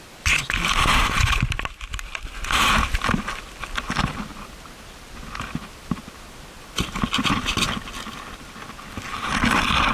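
Handling noise from a sheepshead being worked in a mesh landing net aboard a kayak: rustling, scraping and sharp knocks. It comes in three bursts, a long one starting about half a second in, a short one in the middle and another near the end.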